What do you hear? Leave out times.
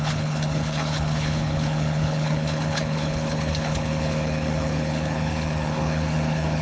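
Engine of a brush-clearing machine running steadily at constant speed, with a few light knocks.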